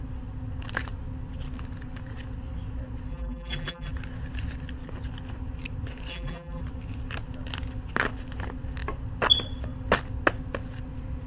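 Oracle cards being handled and sorted: light taps and rustles of card stock, with a few sharper clicks near the end, over a steady low hum.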